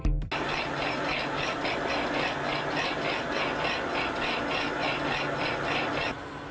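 A roller mill for orange pigment paste running with a rhythmic high squeal, about three squeaks a second, over a steady machine noise. The squealing cuts off a little before the end, leaving a low steady hum.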